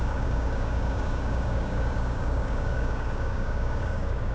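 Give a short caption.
Volvo semi truck driving at a steady pace: a constant low engine drone with road rumble, even throughout with no gear changes or sudden events.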